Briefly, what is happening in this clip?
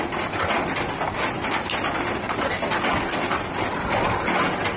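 Close-up eating sounds: chewing and lip smacks, and fingers squeezing and mixing cooked rice and curry on a banana leaf. It comes as a steady stream of small wet clicks and smacks.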